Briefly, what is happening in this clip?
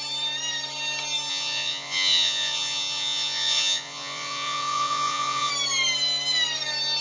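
Wood router mounted under a router table, running continuously at high speed while a curved wooden piece is fed against its bit.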